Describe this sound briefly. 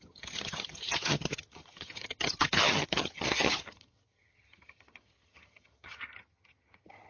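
Thin disposable plastic protective covers being pulled off and crumpled inside a car cabin.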